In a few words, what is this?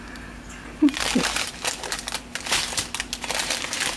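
plastic bag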